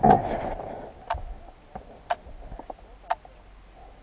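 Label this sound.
watch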